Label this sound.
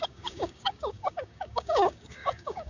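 francolin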